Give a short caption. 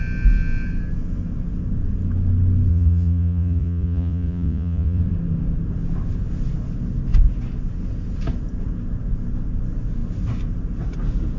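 Automatic car wash running, heard from inside a closed SUV cabin: a steady low rumble of the wash machinery and water spray on the body, muffled by the car.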